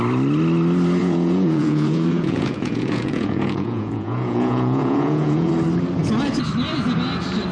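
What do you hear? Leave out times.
Ford Fiesta Proto rally car's engine revving hard through a tight stage, its pitch climbing and dropping again and again as it accelerates, lifts off and brakes for the corners, with tyres skidding on the tarmac.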